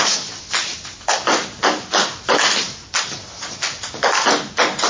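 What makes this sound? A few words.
table tennis ball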